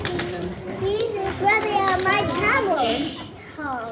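Young children's voices, several at once, with some long drawn-out notes, fading near the end.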